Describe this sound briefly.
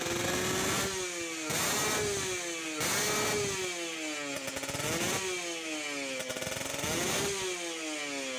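Kawasaki Ninja RR 150 single-cylinder two-stroke engine running fast through an aftermarket racing exhaust, its pitch slowly climbing.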